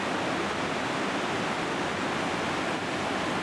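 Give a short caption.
River water rushing steadily over stones in shallow rapids.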